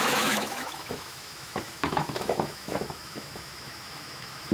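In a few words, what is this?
pouring water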